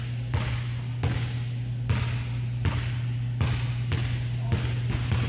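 Basketball dribbled on a hardwood gym floor, bouncing about once every three-quarters of a second. A steady low hum runs underneath.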